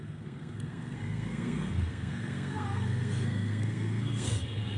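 A motor vehicle engine running and drawing closer, its low hum growing steadily louder over several seconds.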